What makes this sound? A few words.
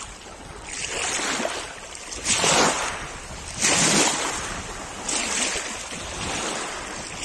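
waves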